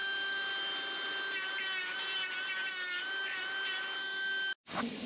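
Hose-fed air grinder running with a steady high whine, its pitch wavering as it is worked against rusty body metal, then cut off abruptly about four and a half seconds in.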